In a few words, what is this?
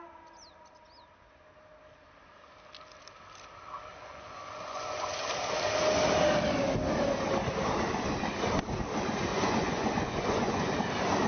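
train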